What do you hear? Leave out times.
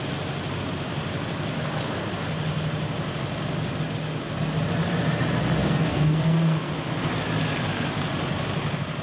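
Pickup truck engine running, swelling louder a few times as the truck moves across the lot, over a steady hiss of tyres and engine noise.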